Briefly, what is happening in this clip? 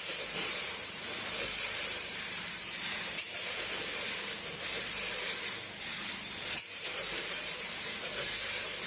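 Metal screws clattering and rattling as they pour through the stainless-steel feed pans and weigh hoppers of a multihead weighing scale, with many irregular small knocks over a steady machine hum.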